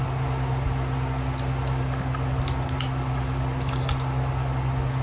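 Eating a seafood boil: about half a dozen short clicks and cracks from shells being cracked and chewed, scattered over a steady low hum from a fan.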